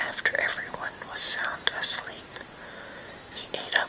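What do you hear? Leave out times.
A man whispering, breathy and unvoiced, with small mouth clicks between the words.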